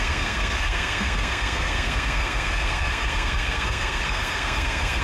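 Electric fans running steadily, a constant hissing rush with a low rumble underneath. They sound as if they are running hard, as fans would on a very hot day.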